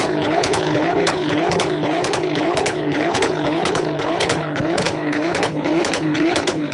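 Nissan GT-R R35's twin-turbo V6 revved over and over while standing still, its pitch rising and falling about twice a second, with sharp cracks throughout.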